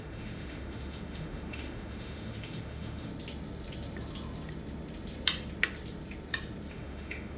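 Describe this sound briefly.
A metal spoon stirring a dipping sauce in a bowl and clinking against the bowl.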